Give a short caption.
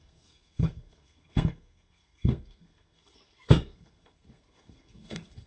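Irregular knocks and thumps of a rolling pin against the work surface as pastry dough is rolled out.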